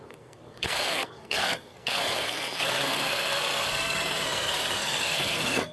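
Cordless drill working on a metal trellis pipe: two short bursts, then one steady run of about four seconds that steps up slightly in pitch soon after it starts.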